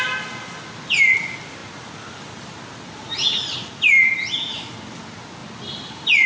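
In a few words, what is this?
animal call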